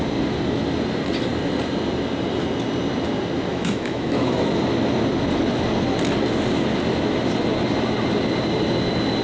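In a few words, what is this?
machinery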